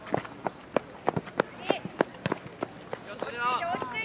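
Outdoor youth soccer match: a run of sharp knocks, about three a second and irregular, with short shouts from players or spectators near the end.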